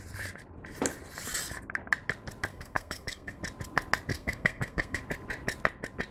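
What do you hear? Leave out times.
Plastic spatula scraping and crushing pressed highlighter powder in its compact, in quick repeated rubbing strokes.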